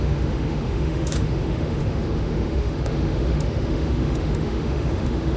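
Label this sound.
revolver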